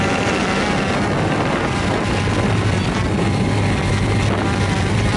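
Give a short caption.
Camera drone's propellers and motors running, a steady buzzing hum heard from the drone's own onboard microphone.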